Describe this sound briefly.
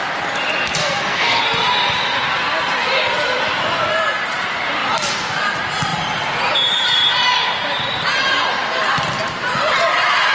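Volleyball being served, struck and bouncing on a hard indoor court, with sharp knocks now and then, over steady chatter and calls from many players and spectators in a large hall. Short shrill tones come and go throughout.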